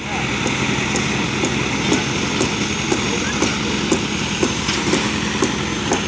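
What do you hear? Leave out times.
Construction-site machinery: a heavy diesel engine running steadily with a low hum, with a few sharp metallic knocks along the way.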